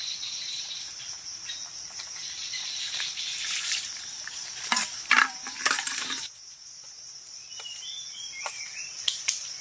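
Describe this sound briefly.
Steady high insect drone of the forest.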